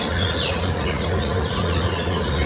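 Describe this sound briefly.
Dawn chorus of many small birds chirping and twittering, with dense overlapping calls throughout. A steady low hum runs underneath.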